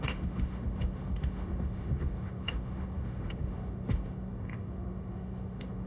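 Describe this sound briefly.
A baby gumming and sucking on a teether ring.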